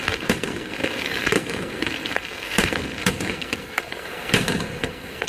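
Fireworks display: aerial shells bursting one after another at irregular intervals, about one or two sharp bangs a second, over a steady spatter of smaller pops and crackle.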